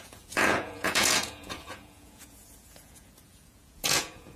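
Handling noise close to the microphone: short rustles and light knocks as hands, a sleeve and the crocheted piece move. There are two loud bursts about half a second in and another near the end.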